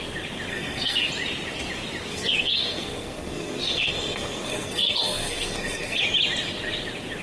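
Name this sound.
songbird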